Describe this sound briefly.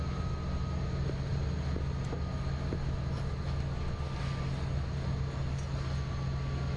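Steady low drone inside a locomotive cab as the train departs, with a faint high whine running over it.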